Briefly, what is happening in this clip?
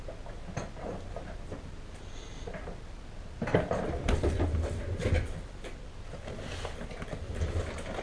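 Cardboard packaging being handled on a tabletop.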